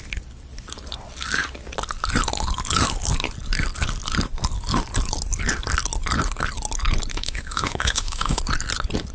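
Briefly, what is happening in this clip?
Close-miked eating of potato bread: bites into the browned crust and steady chewing, with a dense crisp crackle.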